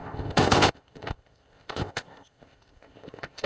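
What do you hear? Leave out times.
Metal clips being worked off the lid of a plywood shipping crate with pliers: an irregular run of clicks, clinks and scrapes.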